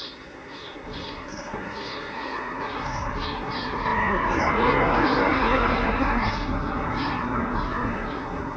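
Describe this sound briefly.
Birds chirping with quick, high notes all through.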